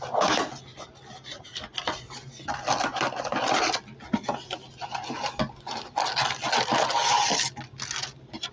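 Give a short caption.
Cardboard blaster box of trading card packs being torn open by hand and its foil packs handled: a run of sharp crackles and rustles, a pause.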